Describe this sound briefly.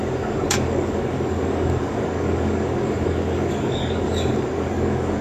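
Steady machine drone of running barn blower fans with a low electrical hum from the energized control panel.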